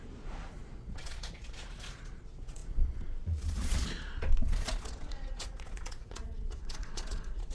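Plastic packaging crinkling and rustling in the hands as small parts are unwrapped. It comes as irregular crackles and is loudest about four seconds in.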